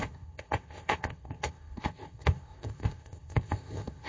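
A screwdriver backing out a Phillips screw that holds a Jeep Wrangler's blend door actuator under the dash: a run of sharp, irregular clicks and ticks from the tool and the plastic parts, a few a second, over a low steady hum.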